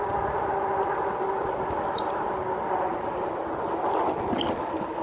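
Rear hub motor of a 2018 RadRover electric fat-tyre bike whining steadily at about 20 mph, over tyre and wind noise. The whine drops slightly in pitch as the bike slows, and two faint ticks come about two seconds and four and a half seconds in.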